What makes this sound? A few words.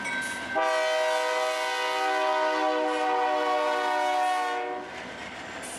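train horn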